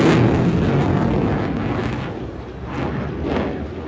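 Jet roar from an F-22 Raptor's two afterburning turbofan engines in flight, loud at first and easing off after about two seconds, with two short swells about three seconds in.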